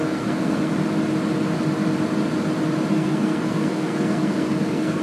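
Hooded salon hair dryer running: a steady rush of blowing air with a low motor hum.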